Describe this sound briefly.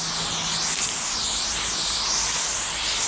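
Aerosol spray paint can spraying close against a cinderblock wall.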